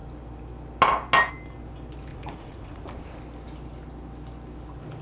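Two sharp, ringing clinks against a mixing bowl about a second in, a third of a second apart, over faint sounds of hot water being poured into a molasses mixture and stirred with a spatula.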